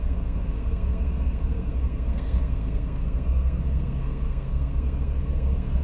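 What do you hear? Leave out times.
A steady low rumble with a few faint ticks.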